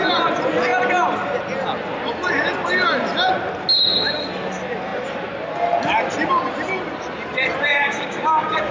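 Indistinct voices of coaches and onlookers carrying around a large arena, with brief squeaks and light thuds of wrestling shoes on the mat as two heavyweight freestyle wrestlers hand-fight; one short sharp squeak about three and a half seconds in.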